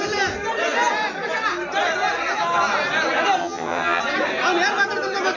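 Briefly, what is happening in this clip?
A crowd of men's voices talking over one another in a heated argument, with no single speaker clear.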